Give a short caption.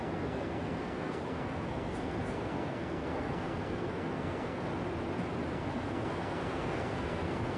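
Montréal Métro rubber-tyred train running through a tunnel, heard from inside the car.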